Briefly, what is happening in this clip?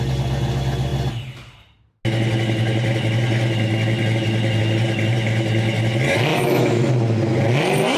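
Fox-body Ford Mustang exhaust through Jones Full Boar 3-inch offset mufflers.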